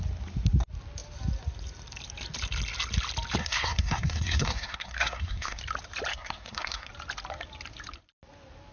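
Water poured from above splashing into a steel bowl of water holding a raw whole chicken, then hands sloshing the chicken about in it. The splashing stops abruptly near the end.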